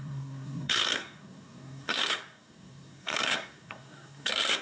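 ZBand vibrating wrist alarm going off, its vibration motor buzzing and rattling against a wooden tabletop in short pulses about a second and a bit apart, four times. The unit is out of its wristband, so it rattles on the table.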